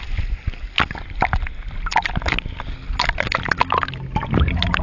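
A snorkeler splashes into the sea, then the sound goes underwater: gurgling and bubbling with scattered sharp clicks and knocks.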